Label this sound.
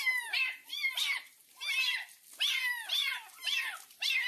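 kitten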